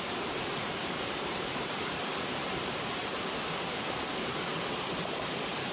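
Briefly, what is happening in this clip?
Steady rush of river water flowing.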